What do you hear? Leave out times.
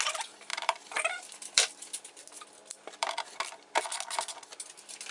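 Ratchet with an extension and T30 Torx bit clicking in quick irregular runs while backing out the screws of the cabin air filter bracket, with light metallic clinks.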